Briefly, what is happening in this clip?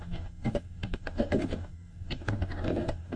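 Typing on a computer keyboard: quick runs of keystrokes with brief pauses between them, over a steady low hum.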